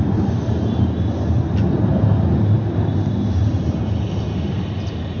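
Jet airliner passing high overhead: a steady low rumble.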